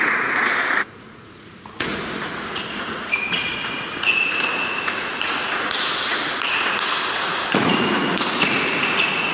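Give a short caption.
Table tennis ball being hit back and forth in a rally: a run of sharp, ringing clicks of ball on bats and table.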